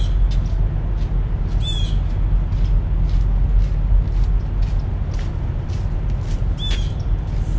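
Low steady engine rumble of idling trucks, with a bird chirping three times, a short falling call each time. Quiet footsteps on gravelly pavement come closer as a person walks up.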